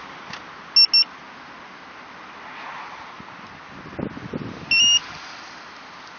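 Aftermarket car alarm's two-way remote fob beeping as the remote start is triggered: two short beeps about half a second in, then a single longer beep a few seconds later. Between them, around three and a half seconds in, a brief low rumble of the Opel Corsa's engine being remote-started.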